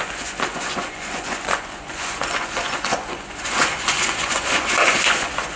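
Rustling and light clicks of equipment being handled: a fabric cuff case and a plastic automatic blood pressure monitor with its tubing being taken out and turned over, a little busier near the end.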